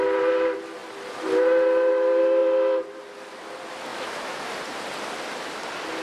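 Steam locomotive's whistle sounding a chord of several notes: a blast of about a second, then a longer one of about a second and a half, with a third starting near the end. Under it runs the steady rush of a whitewater mountain creek.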